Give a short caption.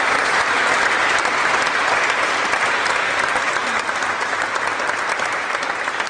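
Audience applause.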